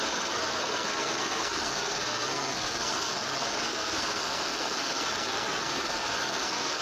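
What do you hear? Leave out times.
Rescue helicopter hovering close by: a loud, steady din of turbine and rotor, with a choppy low beat from the blades underneath.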